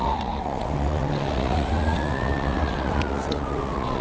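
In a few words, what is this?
ambulance siren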